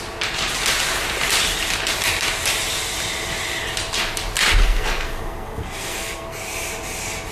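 A marker scratching across sheets of brown paper in repeated short strokes as a line is drawn, with one louder rustle and thud about four and a half seconds in.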